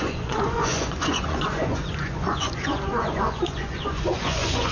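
Chickens clucking in the background, mixed with short clicks and mouth sounds from someone eating soup with a metal spoon.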